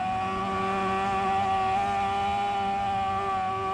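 Honda superbike's inline-four engine held wide open at high revs, a steady engine note with only slight shifts in pitch, over wind rushing past the onboard microphone.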